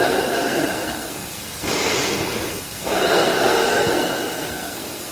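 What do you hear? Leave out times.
A woman breathing slowly and deeply, close to a clip-on microphone.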